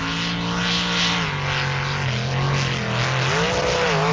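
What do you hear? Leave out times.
Mud-racing truck engine running hard.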